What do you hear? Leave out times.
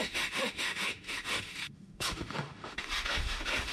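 Hand saw cutting dead branches.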